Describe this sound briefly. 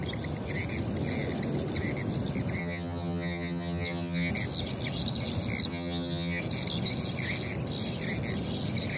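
Outdoor ambience.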